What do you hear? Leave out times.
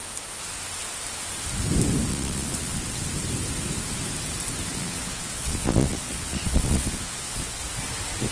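Heavy rain falling steadily on paving and trees, a dense even hiss.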